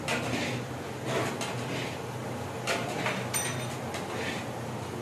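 Metal spatula scraping and knocking against a large cooking pan as carrot halwa is stirred, in irregular strokes about once a second, over a steady low hum.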